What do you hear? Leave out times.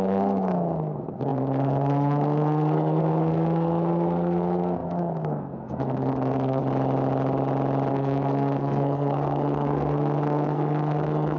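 1979 Datsun 280ZX's L28 inline-six on triple Weber carburettors, through an HKS Hi-Power exhaust, accelerating through the gears.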